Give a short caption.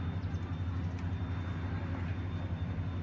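Steady low mechanical hum with a few faint clicks.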